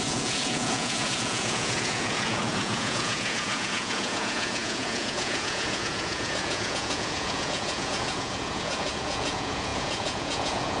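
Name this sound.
passing train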